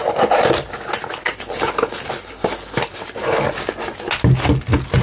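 Cardboard packaging box being opened by hand, its flaps scraping, and the phone holder's plastic bag crinkling as it is slid out of the box, with a few soft knocks about four and a half seconds in.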